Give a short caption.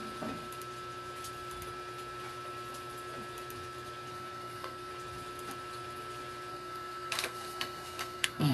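Steady electrical hum holding a low tone and a higher whine, with a handful of scattered clicks and short knocks.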